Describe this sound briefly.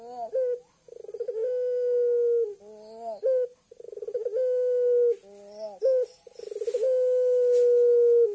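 A caged Barbary dove (puter pelung) cooing over and over in a repeated phrase: a short rising note.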